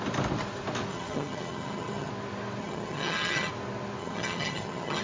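Galley oven being opened and a hot pan drawn out: a few light knocks, then a short rasping metal scrape about three seconds in, over a steady hum.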